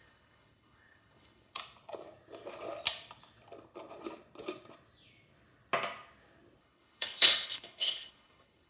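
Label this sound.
spoon clinking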